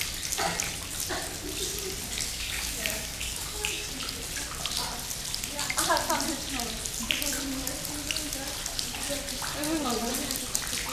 Gmina Kętrzyn, Poland, rain in Wolf's Lair
evening visit to Hitler's bunkers in Poland. mild rain, the leaking roof...not so many tourists...
Czerniki, Warmian-Masurian Voivodeship, Poland, 11 August 2014, ~20:00